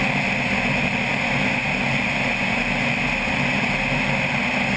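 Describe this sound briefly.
Single-engine propeller plane in steady cruise: the engine and propeller drone on without change, mixed with rushing wind noise on the microphone.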